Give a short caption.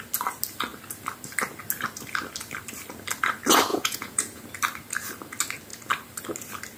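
An American Staffordshire Terrier puppy lapping milk from a plastic bowl.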